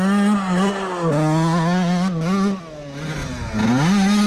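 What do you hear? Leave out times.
The two-stroke engine of a 2011 KTM 250 EXC dirt bike running hard over sand, its revs climbing and falling again and again as the throttle is opened and closed through the gears.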